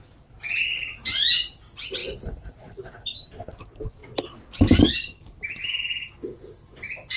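Caged canaries chirping and trilling, with short high calls repeating, and one louder sharp sound about four and a half seconds in.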